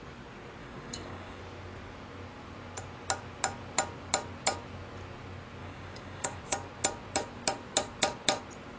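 Light hammer taps on a steel pin punch, metal on metal, driving a small roll pin into a lathe handle's hub. A run of about five sharp taps, a pause, then about ten more at roughly three a second.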